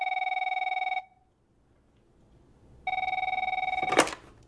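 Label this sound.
telephone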